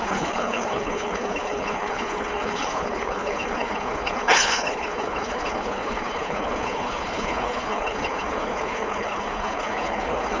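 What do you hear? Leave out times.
Steady engine drone and road noise heard inside a moving truck's cab.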